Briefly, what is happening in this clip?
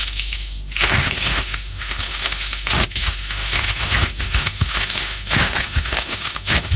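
Crumbly clay being squeezed and broken apart by hand: a dense run of crackles and crunches, with a few brief pauses.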